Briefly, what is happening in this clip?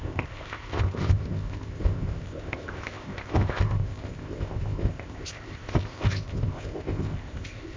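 Wind buffeting the microphone in irregular low gusts, with water slapping against the side of a small boat and scattered light ticks.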